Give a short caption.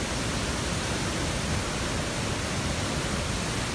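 Palovit Waterfall crashing down close by: a loud, steady rush of falling water.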